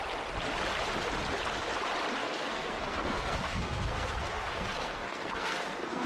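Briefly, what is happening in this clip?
Wind gusting against the microphone in uneven low rumbles, over a steady rushing hiss.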